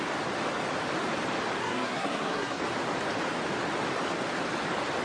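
Fast, rocky mountain river rushing through rapids: a loud, steady rush of white water.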